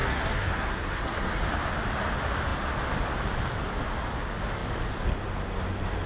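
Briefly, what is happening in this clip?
Two-stroke glow engine (Irvine 53) of a Hangar 9 Pulse XT 40 model aeroplane running as the model taxis over grass, heard from a camera on the wing with heavy rumble and rushing noise.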